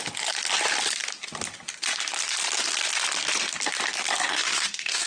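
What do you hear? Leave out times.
Silver foil blind-box bag crinkling and crackling in the hands as it is pulled from its cardboard box and opened, in irregular stretches with short pauses.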